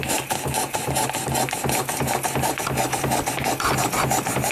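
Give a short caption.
Small model horizontal steam engine, fed by a homemade live-steam boiler, running at a fast even rhythm, with steam chuffing and mechanical clicking and knocking on each stroke. The owner says its main bearings are worn and rather sloppy, and that it leaks at the piston.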